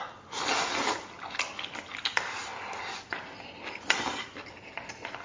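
A person slurping and chewing strips of beef tripe from a stainless-steel bowl, with chopsticks clicking against the bowl. Two long slurps stand out, about half a second in and about three and a half seconds in.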